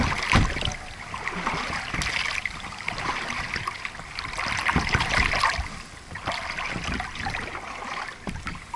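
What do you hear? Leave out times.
Water splashing and swishing as a small children's boat is paddled with plastic oars.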